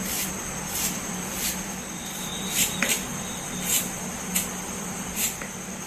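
About nine short scraping swishes as a boti blade cuts small pieces of garlic, ginger and green chilli, coming irregularly about once or twice a second, over a steady low hum.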